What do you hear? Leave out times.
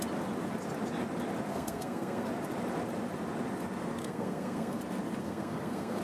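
Steady cabin roar of a Boeing 737-300 on approach with flaps down: its CFM56-3 turbofan engines and the airflow over the wing, heard from a window seat inside the cabin.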